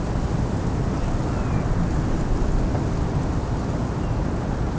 burg/wupper: nähe diederichstempel - the city, the country & me: leaves scattering over the ground
the city, the country & me: february 8, 2012
Solingen, Germany, 8 February 2012